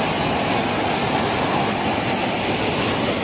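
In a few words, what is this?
floodwater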